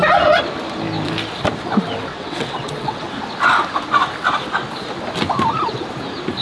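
Farmyard fowl calling: a burst of calls just after the start, then a few short clucks and a rising-and-falling call around the middle, with scattered light knocks.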